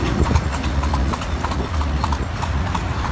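Horse's hooves clip-clopping rhythmically on a paved street, over a steady low rumble.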